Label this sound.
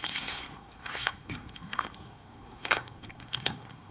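slime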